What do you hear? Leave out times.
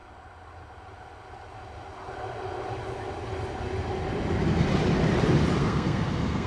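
Indian Railways WAP-4 electric locomotive and its passenger coaches passing at speed. The rumble builds as the train approaches.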